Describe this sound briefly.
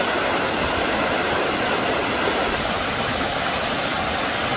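Steady outdoor forest ambience: an even rushing noise with no distinct events.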